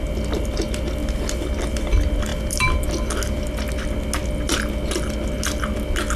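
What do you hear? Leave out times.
Close-up mouth sounds of chewing a mouthful of corn on the cob, with many small wet clicks and smacks, over a faint steady hum.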